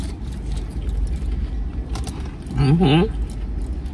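A short closed-mouth 'mm-hmm' hum about three seconds in, its pitch dipping twice, over a steady low rumble of a car's cabin and a few faint clicks of eating.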